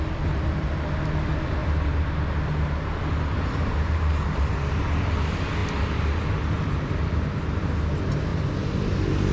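Steady street traffic heard from a bicycle in motion: a continuous rumble of passing cars, with a motorcycle going by near the end.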